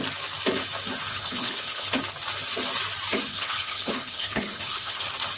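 Cut okra sizzling steadily in hot oil in a nonstick wok, with a wooden spatula scraping and tapping through it about twice a second as it is stir-fried.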